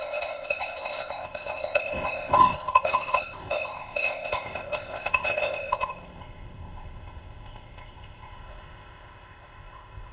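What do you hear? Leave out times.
Bells on grazing livestock clanking irregularly, several bells at different pitches ringing over one another.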